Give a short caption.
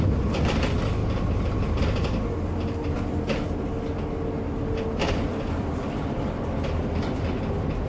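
Interior sound of a Scania N230UD double-decker bus.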